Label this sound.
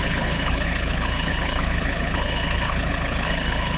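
telehandler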